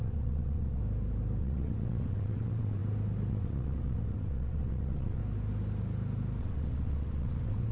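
Sportfishing boat's engine running steadily under way, a low even drone with the rush of the churning wake over it.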